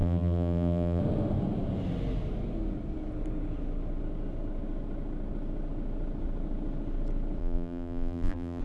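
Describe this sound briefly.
Mercedes-Benz Citaro Facelift city bus's diesel engine pulling under acceleration, its pitch climbing and falling as it works through the gears.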